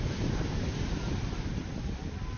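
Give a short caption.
Rough Black Sea surf breaking on a sandy shore: waves crash and wash up the beach, the hiss swelling several times as each wave breaks, over a heavy wind rumble on the microphone.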